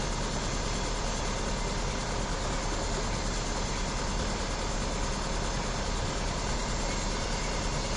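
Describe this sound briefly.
Isuzu water tanker truck's diesel engine idling steadily.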